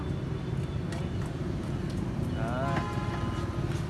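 Steady low outdoor rumble with brief snatches of people talking, near the start and again about three seconds in.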